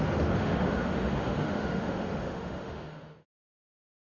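Steady background rumble and hiss with a faint low hum, fading out to dead silence a little over three seconds in.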